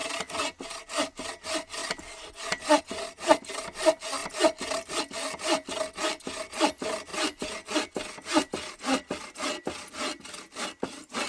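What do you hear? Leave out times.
Bow saw cutting through a peeled spruce log on a sawhorse: a steady rhythm of back-and-forth strokes with a ringing tone under them.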